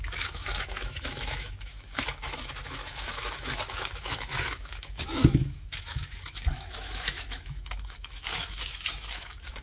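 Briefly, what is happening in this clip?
Objects being moved around a workbench.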